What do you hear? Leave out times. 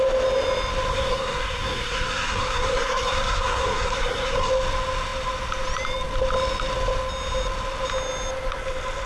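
Wind buffeting the microphone of an action camera on a paraglider in flight, a gusty rumble, with a steady high tone running underneath.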